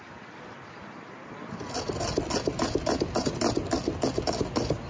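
Metal spoon stirring a wet mixture in a glass bowl, tapping and scraping against the glass in a quick run of clicks, about four a second, starting about one and a half seconds in.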